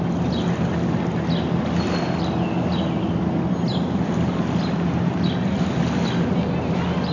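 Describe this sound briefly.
Lakeshore ambience: small waves lapping on a stony shore over a steady low hum from a distant motor, with many short high ticks scattered throughout.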